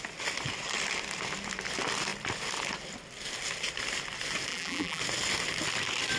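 Cloth and its paper or plastic packaging rustling and crinkling as a child's kurta is held up and laid out on its box, with a few light knocks.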